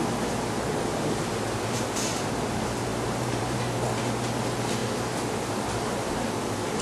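Steady hiss of room and recording noise with a constant low hum beneath it, broken by two short faint noises about one and a half seconds in and about six and a half seconds in.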